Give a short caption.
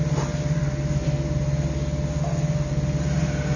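Steady low hum of machinery running, an even mechanical drone.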